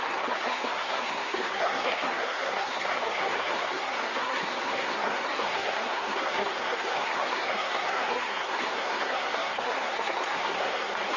種瓜坑溪, 埔里鎮成功里 - Flow
Flow, The upper reaches of the river
Zoom H2n MS+XY